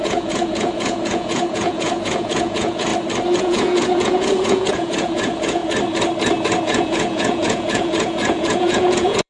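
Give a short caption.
Usha Janome Memory Craft 200E embroidery machine stitching a design, its needle going at a rapid, even rhythm over a motor hum that drifts up and down a little in pitch.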